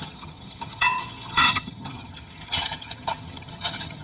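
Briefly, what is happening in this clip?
A metal spoon clanking against a cooking pot while stirring: about five sharp knocks with a short ring.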